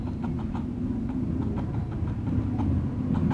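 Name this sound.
paintbrush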